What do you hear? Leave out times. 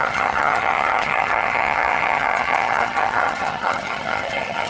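O gauge model steam locomotive and freight cars rolling past on the track with a steady mechanical rattle of wheels and motor.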